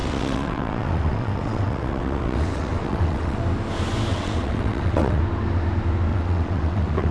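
Steady low mechanical rumble, with a brief hiss about three and a half seconds in and a few sharp knocks from ratchet tie-down straps being worked around an engine.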